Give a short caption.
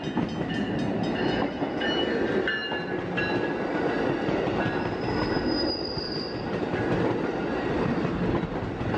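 Electric commuter train passing close over a level crossing.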